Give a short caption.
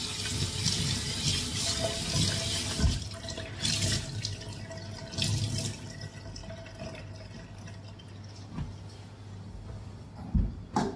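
Kitchen tap running into a stainless steel sink while it is scrubbed with a sponge.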